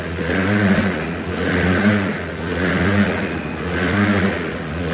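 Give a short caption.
Motorcycle engines running and revving inside a steel-mesh globe of death.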